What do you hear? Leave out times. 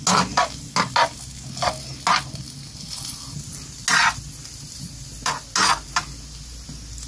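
Cauliflower, carrots and green beans frying with a faint sizzle in a wide black iron pan.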